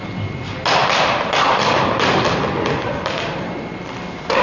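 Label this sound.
thumps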